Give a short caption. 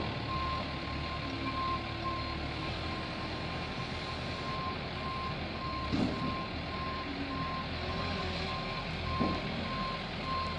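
Combilift four-way forklift running with a steady engine and hydraulic hum.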